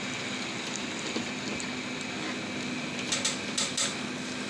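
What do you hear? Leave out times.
N scale model train running on track: a faint steady hum.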